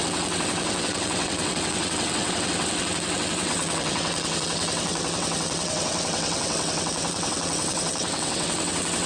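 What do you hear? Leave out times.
Sawmill machinery running steadily, an engine-driven saw sawing small mahogany logs into boards. The din shifts in tone several times.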